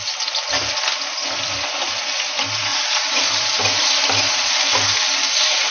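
Sliced onions sizzling in hot oil in a steel kadai, the hiss starting suddenly as they are tipped in and then going on steadily.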